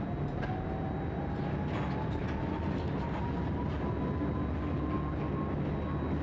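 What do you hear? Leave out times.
Electric tram pulling away from a stop and picking up speed, heard from inside the car: the motor whine rises slowly in pitch and the running noise of wheels on rails grows steadily louder, with scattered clicks.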